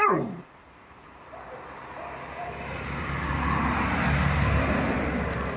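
A dog's single short yelp, sliding steeply down in pitch, followed by a rushing noise that swells over a few seconds and then fades.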